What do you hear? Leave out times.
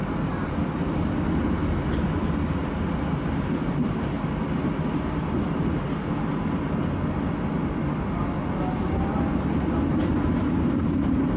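Inside a moving streetcar: the steady rumble of the car running along its rails.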